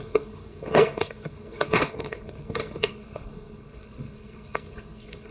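A perforated cardboard door on an advent calendar being pressed and popped open by fingers: two sharp clicks about a half and one and a half seconds in, then lighter taps and rustles of card.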